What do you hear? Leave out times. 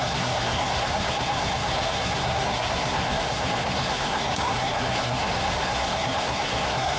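Stepper motors of a HyperCube-style CoreXY 3D printer whining as the print head moves back and forth at high speed, at 200% of a 300 mm/s print speed. The tone pulses rapidly and evenly over a low steady hum.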